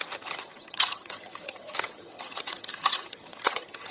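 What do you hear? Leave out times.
A 2x2 puzzle cube being turned quickly by hand.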